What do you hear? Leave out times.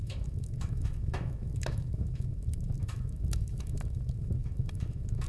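Wood fire burning.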